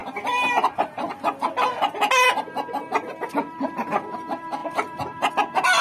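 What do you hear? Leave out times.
Chickens clucking continuously in quick repeated notes, with several louder calls rising above the clucking at intervals.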